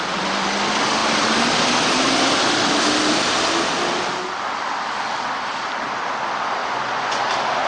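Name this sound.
road traffic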